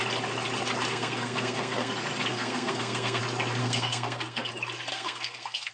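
Maytag LAT9240AAE top-load washer spinning and draining: a steady motor and drain-pump hum with water rushing out. About four and a half seconds in it winds down as the lid is lifted and the new lid switch cuts the spin.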